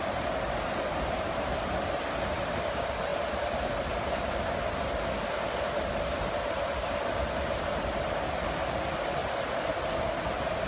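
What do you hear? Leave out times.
Loud, steady rush of wind and engine noise inside the cargo hold of a transport aircraft flying with its rear ramp open, with a steady mid-pitched drone running through it.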